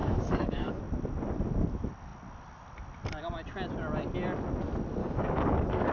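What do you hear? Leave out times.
Loud wind buffeting the microphone.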